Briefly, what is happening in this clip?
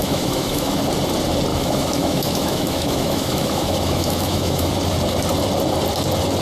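Steady rain with a fire crackling over it: sharp little pops and snaps scattered throughout.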